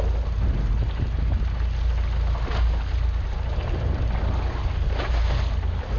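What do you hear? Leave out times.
Wind buffeting the microphone in a steady low rumble, with sea water splashing against the side of a small fishing boat now and then.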